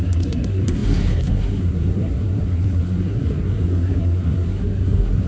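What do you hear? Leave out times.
Steady low engine rumble heard from inside a truck cab, running evenly at a constant level. A few brief soft noises stand out from it here and there.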